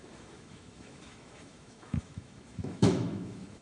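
Hushed snooker-arena room tone, broken by a single dull thud about two seconds in and a brief, louder pitched sound about three seconds in that fades away within a second.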